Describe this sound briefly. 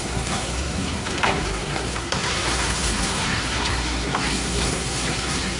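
Udon noodles and vegetables sizzling in a hot frying pan as a wooden spatula stirs and tosses them, with a few short sharp clicks of the spatula against the pan.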